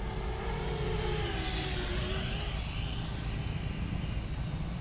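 6-inch FPV quadcopter's brushless motors (T-Motor Velox 2207 2550KV) and Gemfan 6045 propellers whining as the drone flies past, the pitch falling over about two seconds. A steady low rumble runs underneath.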